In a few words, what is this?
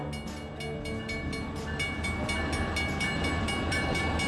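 train horn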